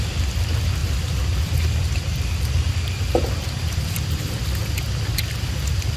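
Wind buffeting the microphone: a steady, low rumble, with a few faint ticks over it.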